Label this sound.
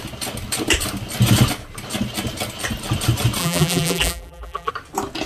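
sewing machine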